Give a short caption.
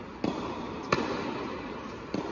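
Tennis rackets striking the ball in a fast volley exchange.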